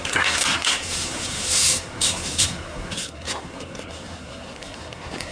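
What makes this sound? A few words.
paper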